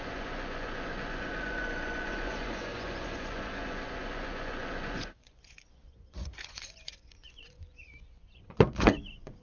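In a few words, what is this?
car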